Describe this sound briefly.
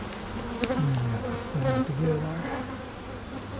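Honeybees buzzing over an open brood box.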